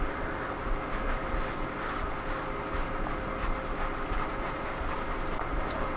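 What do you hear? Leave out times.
Small round paintbrush scrubbing and dabbing thick acrylic paint onto textured paper in short, irregular scratchy strokes.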